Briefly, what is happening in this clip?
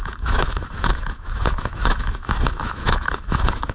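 Footsteps on a trail of snow and pavement, a steady walking rhythm of short crunching knocks.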